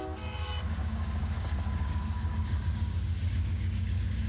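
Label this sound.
train horn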